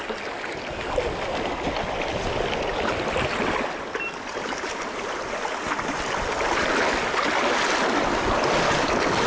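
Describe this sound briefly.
River water rushing over stones, with uneven splashing close by that swells and falls.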